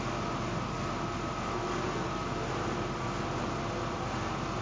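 Steady, even hiss of room noise with a faint hum, unchanging throughout.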